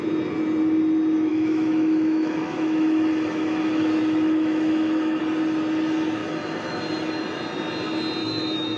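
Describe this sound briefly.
Jet engines of an Airbus Beluga ST cargo plane running at taxi power.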